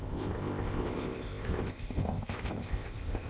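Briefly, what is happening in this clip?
Mountain bike riding down a dirt trail.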